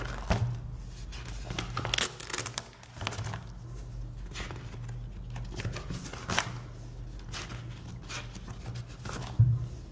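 Pages of a spiral-bound notebook, covered in strips of washi and deco tape, being turned and handled: irregular papery rustles and flaps, a few a second, loudest about two seconds in and again past the middle.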